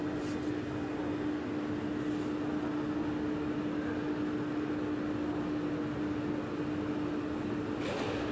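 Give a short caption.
Prague metro M1 train standing at the platform, its onboard equipment giving a steady hum with one constant tone.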